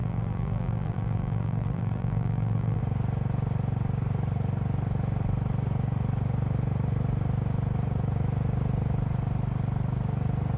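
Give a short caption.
Honda GB350's air-cooled single-cylinder four-stroke engine and exhaust running at a steady cruise. The low pitch holds even throughout, with no revving or gear changes.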